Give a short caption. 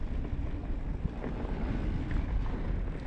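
Mountain bike descending a damp dirt trail at speed: a steady rush of tyre and wind noise on the camera microphone, with sharp knocks and rattles now and then as the bike goes over bumps, roots and rocks.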